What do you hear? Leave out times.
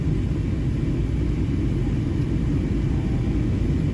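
Steady low rumble of cabin noise inside a Boeing 737-700 in flight, heard from a window seat over the wing: its CFM56 engines and the airflow over the wing with the flaps extended for the approach.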